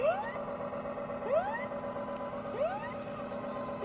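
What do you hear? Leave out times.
Whooping siren from a radio-controlled model tugboat's sound module.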